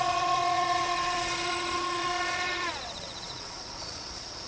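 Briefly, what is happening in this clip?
Electric motor and propeller of a small foam delta-wing RC plane whining in flight.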